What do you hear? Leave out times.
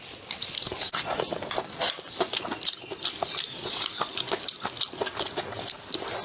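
Close-miked eating sounds: biting into and chewing pieces of chicken, with dense wet smacking and crackling mouth noises.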